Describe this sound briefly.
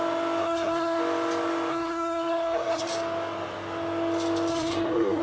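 Electric 220 V cable winch motor running steadily with an even hum, hauling a freight elevator platform up on its rope and pulley. A few faint ticks sound now and then.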